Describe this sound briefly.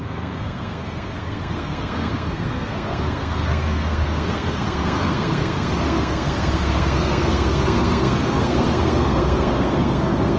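Road traffic noise.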